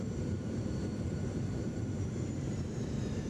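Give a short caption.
Cabin noise of a Boeing 717 slowing on the runway after touchdown.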